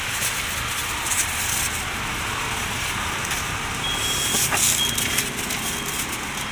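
Steady road traffic noise, with a few light clicks from plastic food tubs being handled.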